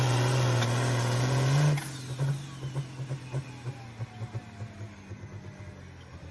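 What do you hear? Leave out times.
A 10,500 lb modified farm tractor's diesel engine running at full power as it pulls a weight-transfer sled.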